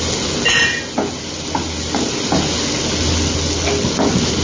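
Urad dal, shallots, tomato and dried red chillies sizzling in oil in a nonstick pan while a spatula stirs them. There is a louder scrape a little under a second in, then light taps of the spatula against the pan.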